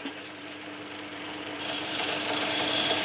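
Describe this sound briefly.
Pillar drill running a sanding drum on a flexible cable drive.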